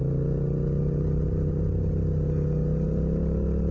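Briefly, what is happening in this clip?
Yamaha MT-07's 689 cc parallel-twin engine under way, recorded without wind noise. It pulls steadily.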